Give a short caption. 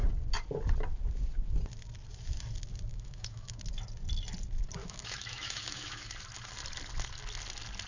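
Sliced carrots sizzling in hot oil in a large round cooking pan, stirred and scraped with a metal skimmer, with frequent clinks of metal on the pan.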